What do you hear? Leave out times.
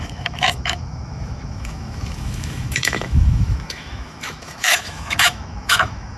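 Scattered sharp plastic clicks and taps as the old Chamberlain wireless garage door keypad is handled and its single retaining screw taken out.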